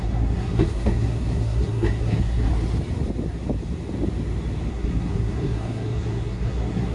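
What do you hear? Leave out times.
Kotoden electric train running on the Kotohira Line, heard from inside the cab: a steady low running hum.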